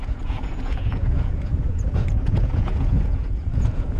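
Wind buffeting the action camera's microphone as a mountain bike rolls down dirt singletrack: a steady low rumble of wind and tyres on dirt, with scattered sharp clicks and rattles from the bike over rough ground.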